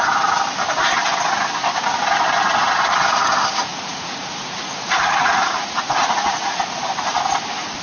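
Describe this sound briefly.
Graphite pencil hatching on paper.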